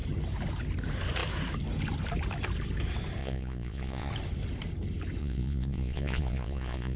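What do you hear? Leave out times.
Wind buffeting the microphone over water slapping against the hull of a small outrigger fishing boat (jukung) at sea, with a few light clicks.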